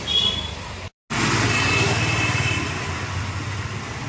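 Road traffic with a vehicle engine running steadily. The sound drops out completely for a moment about a second in, and a brief high-pitched tone sounds near the start and a longer one about two seconds in.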